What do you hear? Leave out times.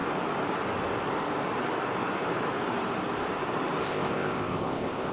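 Steady, high-pitched chorus of insects over an even background hiss.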